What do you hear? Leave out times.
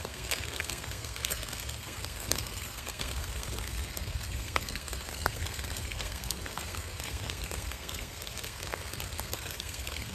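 Water drops pattering on the dead leaf litter of a wet, foggy woodland: a steady hiss with many scattered sharp drips, over a low rumble.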